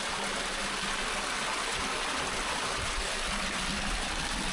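Spring water pouring steadily from the five spouts of a mountain spring, an even rushing splash. A brief low thump comes near the end.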